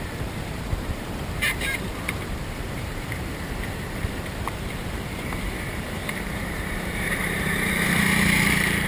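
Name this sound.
vehicle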